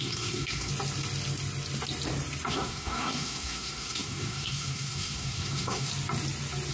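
Sliced garlic sizzling in hot oil in a non-stick frying pan as it fries toward golden brown, with irregular light clicks and scrapes of a utensil stirring it.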